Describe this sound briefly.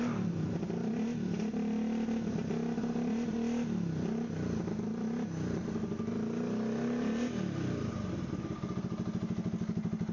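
Yamaha Vixion's single-cylinder four-stroke engine running through an SC Project slip-on exhaust fitted with a dB killer baffle.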